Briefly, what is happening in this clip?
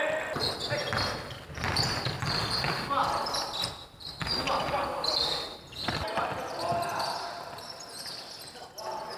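Live court sound of a basketball game in a sports hall: a basketball bouncing on the hardwood and players' voices calling out across the court.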